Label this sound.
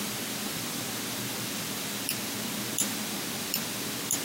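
computer mouse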